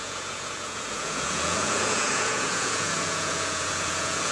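Ford 7.3-litre Power Stroke V8 turbo-diesel revved up from idle about a second in and held at higher revs, then settling back toward idle near the end.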